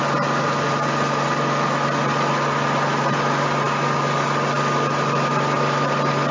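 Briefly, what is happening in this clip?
The diesel engine of a Sides Renault 4x4 forest fire engine running steadily, driving its fire pump while the roof monitor throws a long water jet. A constant whine sits over the engine, along with an even rush of spray.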